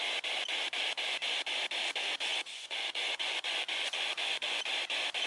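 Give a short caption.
Spirit box, a radio sweeping rapidly through stations, giving hissing static chopped into quick, even pulses.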